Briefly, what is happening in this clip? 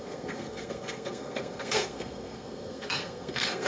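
Panel of a Thermaltake Versa H15 computer case being taken off: about six sharp clicks and knocks at uneven intervals.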